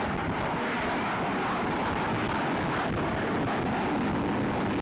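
F-35B fighter jet's single F135 turbofan at takeoff power as the jet climbs out just after lift-off: a loud, steady jet roar.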